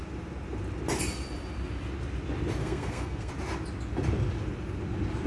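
Freight train covered hopper cars rolling past with a steady low rumble of steel wheels on rail, a few clanks over rail joints, and a brief high squeal about half a second in.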